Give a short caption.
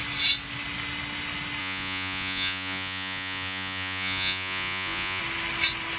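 Electric drill spinning a 3/32-inch bit through the clogged port holes of a brass gas-grill burner, clearing out the built-up debris and rust.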